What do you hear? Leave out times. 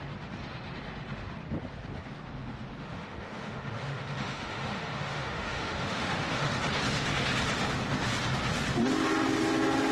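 Union Pacific Big Boy 4014 steam locomotive approaching out of a tunnel and across a trestle, its running noise growing steadily louder.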